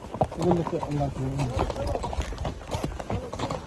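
Horse's hooves clip-clopping on a dirt trail, heard from the saddle as an irregular run of soft knocks.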